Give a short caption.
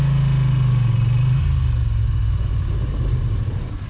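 Motorcycle engine running under way at a steady pitch.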